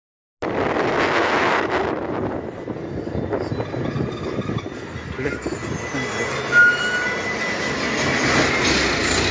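Steady engine, tyre and wind rumble of a goods truck driving along a highway, heard from its open back, with heavy lorries going past close by. The sound cuts in suddenly about half a second in.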